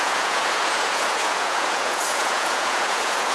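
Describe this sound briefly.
Steady outdoor ambient noise: an even hiss with no distinct events.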